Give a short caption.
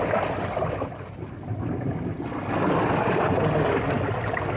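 Sea waves washing against the shore, rising and falling in loudness.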